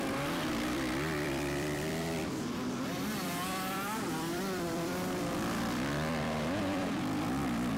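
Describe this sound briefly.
Several motocross and enduro dirt bikes racing past on a dirt track. Their engines repeatedly rev up in pitch and drop back as the riders shift and accelerate.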